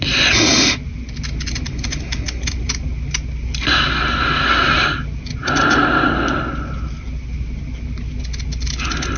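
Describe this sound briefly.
Small scissors snipping out little fabric leaf shapes: faint, scattered snips and blade clicks, with a few short, louder cuts.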